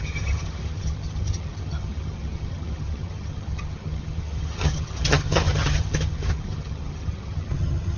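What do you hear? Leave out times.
Handling noise from the camera and fishing gear being moved around: scattered light clicks and rattles, and two longer stretches of low rumbling bumps.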